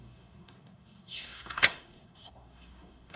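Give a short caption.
Paper pages of a bound textbook handled and turned by hand: several soft rustling swishes.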